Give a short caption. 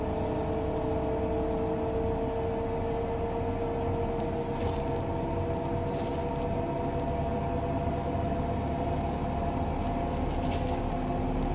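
Ikarus 415 city bus under way: its DAF LT 160 diesel engine rumbling, with the ZF 4HP 500 automatic gearbox giving a steady whine over it.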